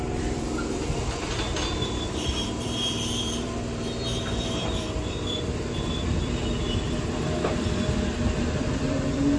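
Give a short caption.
Electric train's motors whining up in pitch as it gathers speed.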